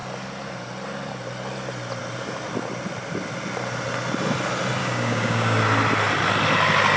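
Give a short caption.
Volkswagen Amarok pickup's engine running as the truck drives an off-road dirt trail, heard in three cut-together stretches.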